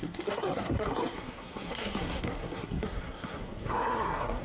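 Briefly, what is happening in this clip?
Mountain bike being ridden over a rough dirt trail, with sharp knocks and rattles from the bike over bumps and a rumbling wind noise on the camera's microphone.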